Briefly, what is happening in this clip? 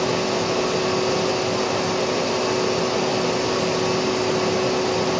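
A dust-extraction vacuum runs steadily through its hose.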